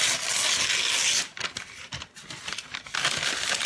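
Sheets of newspaper being crumpled by hand: a loud rustling burst in the first second and a half, then crinkling again from about three seconds in.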